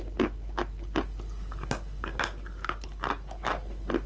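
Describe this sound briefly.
Close-miked chewing of chunks of chalk.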